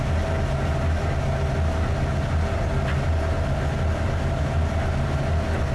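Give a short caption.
Container ship's Hyundai diesel engine running steadily and loud, with a low rhythmic pulse and a steady tone above it, in the engine room.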